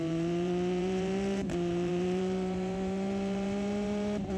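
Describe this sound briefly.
Triumph Street Triple's three-cylinder engine accelerating hard through the gears, heard from on board.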